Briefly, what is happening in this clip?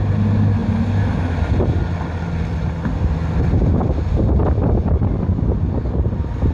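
Heavy diesel earthmoving machines running: a large excavator's engine idling steadily close by while a rigid dump truck drives up.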